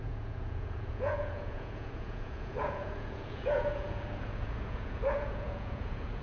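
Small white dog barking, five single barks spaced about a second to a second and a half apart, over a low steady rumble.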